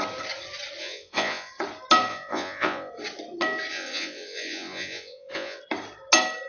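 A wooden spatula stirring onion-tomato masala in a nonstick frying pan: irregular knocks and scrapes against the pan, roughly every half second, each with a brief metallic ring.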